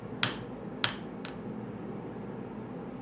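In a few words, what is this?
hammer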